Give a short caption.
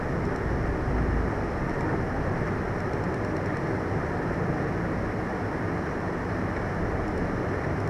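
A steady hiss of background noise.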